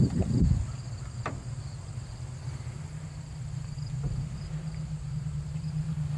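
Crickets chirping steadily in the background over a low steady hum, with a few low thumps in the first second and a single sharp click about one and a half seconds in.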